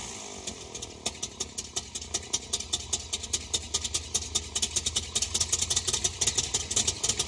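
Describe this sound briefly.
Slick 540 aerobatic plane's six-cylinder Lycoming 540 piston engine starting. The starter cranks briefly.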